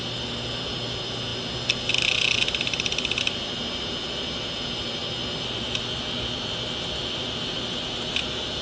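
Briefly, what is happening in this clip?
Open hard disk drive powering up.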